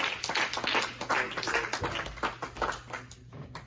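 A small congregation clapping their hands, a quick run of claps that thins out and dies away about three and a half seconds in.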